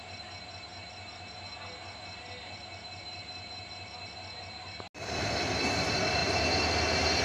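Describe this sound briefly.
Passenger train at a station platform.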